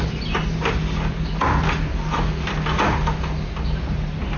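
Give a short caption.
Hard clacks and knocks as a washing machine's PCB control module and its bracket are pressed into the plastic control-panel housing and the wiring is tucked in.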